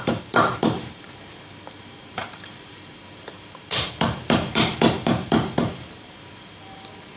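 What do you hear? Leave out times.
Stone pestle pounding boiled jengkol beans flat on a stone mortar (cobek, ulekan).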